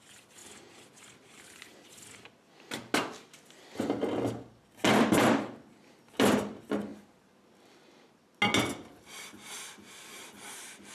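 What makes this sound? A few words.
angle grinder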